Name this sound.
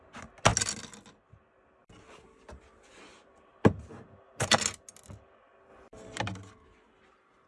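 3D printer build plate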